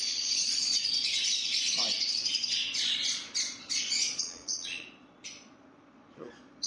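Small cage birds in a breeding aviary chattering and chirping, a dense high twittering that breaks off for about two seconds near the end and then starts again. A few sharp clicks sound around the middle.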